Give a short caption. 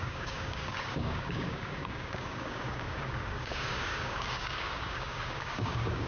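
Ice hockey game play: skate blades scraping and carving on the ice, with a few sharp clacks of sticks and puck.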